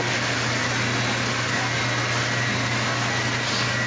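A steady low hum with an even hiss and a faint high whine, the constant drone of a fan or air-conditioning unit running in a small room.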